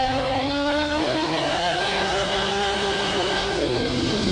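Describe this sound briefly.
Dwarf race car's motorcycle engine heard from on board under racing throttle.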